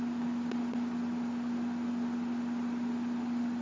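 Steady low electrical hum with background hiss on the recording line, holding one unchanging pitch. Two small clicks within the first second.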